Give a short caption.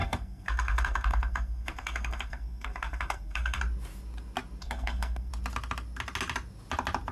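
Typing on a GK61 60% mechanical keyboard fitted with KTT Grapefruit linear switches: fast bursts of keystrokes clacking.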